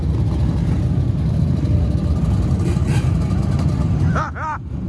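Many dirt bike and ATV engines idling together, a steady low rumble from a crowd of machines, with a short shout near the end.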